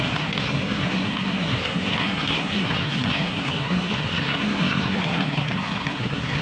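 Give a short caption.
Model freight train running along the track: a steady crackling rumble of small wheels on the rails.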